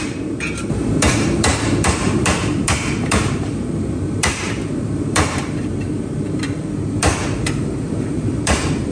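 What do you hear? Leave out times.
A hammer striking a piece of sheet steel at the bench vise, shaping a patch piece.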